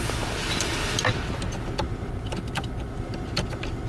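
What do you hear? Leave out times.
Plastic wiring-harness connectors and wires being handled and fitted at an accelerator pedal position sensor: scattered sharp clicks and light rattles.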